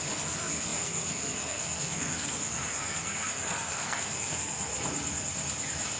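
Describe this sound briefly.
Insects chirring in one steady, unbroken high-pitched trill.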